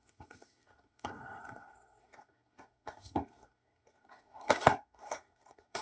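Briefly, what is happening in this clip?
Cardboard model-kit box being handled and opened: scattered taps, scrapes and tearing of card with short pauses between them.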